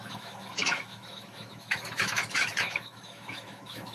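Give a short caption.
Kubota L6060 tractor's four-cylinder diesel running steadily, heard from inside the cab, with sharp mechanical clacks as the rear snowblower's chute is swung around on its hydraulic rotator and ring gear.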